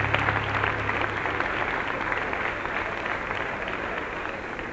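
Audience applauding, with the band's last held low note dying away about a second in; the applause slowly fades.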